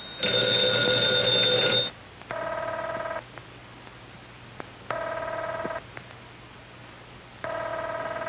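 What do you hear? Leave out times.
A few clicks.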